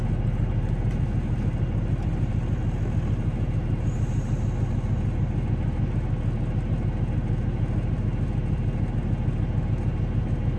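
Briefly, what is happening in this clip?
Semi-truck diesel engine idling, a steady low rumble heard from inside the cab.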